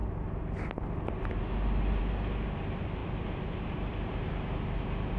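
Large wheel loader's diesel engine running steadily while the loader digs into a stockpile, with a couple of sharp clicks a little over half a second in.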